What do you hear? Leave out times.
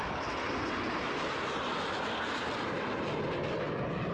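McDonnell Douglas F-15 Eagle's twin Pratt & Whitney F100 turbofans: a steady high-pitched whine while the jet is still distant.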